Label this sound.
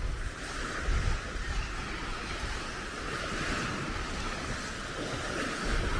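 ocean waves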